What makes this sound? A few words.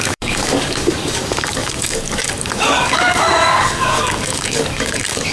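rooster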